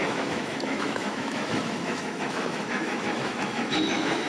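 Radio static: a steady hiss crackling with fast, irregular clicks.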